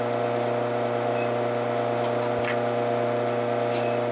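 Induction heater running with a steady electrical hum of several fixed tones while steel wire heats to glowing in its copper work coil, with a few faint ticks over it.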